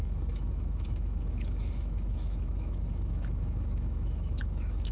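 Car running at idle, a steady low rumble heard from inside the cabin, with sandwich chewing and a few small, sharp mouth clicks over it.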